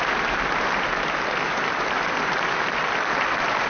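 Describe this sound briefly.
Large concert audience applauding.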